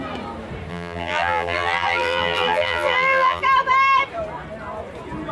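Children's high-pitched voices shouting and calling out cheers, loudest in a burst of short held high calls about three and a half seconds in, over background chatter from the crowd.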